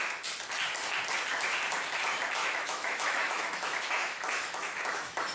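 Applause: many people clapping together, loud and continuous, starting suddenly and dying away near the end.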